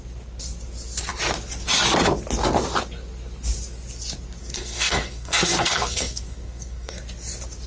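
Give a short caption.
Paper pages of a ring-bound planner being turned by hand, one after another.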